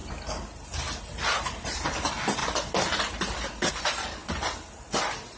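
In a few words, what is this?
handling noise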